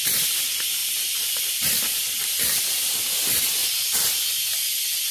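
Five short, crisp snaps and rustles of grass and fern stems as they are pulled or cut by hand, over a steady high hiss.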